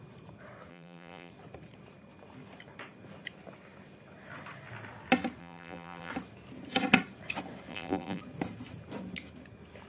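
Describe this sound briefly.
A person chewing and eating a meal by hand, close to the microphone: scattered wet mouth clicks and smacks.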